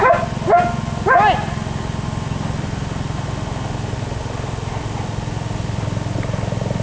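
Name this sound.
dog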